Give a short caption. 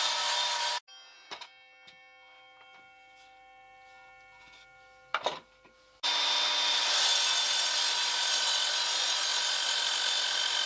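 Evolution sliding mitre saw cutting through a hard, dry, glued oak board.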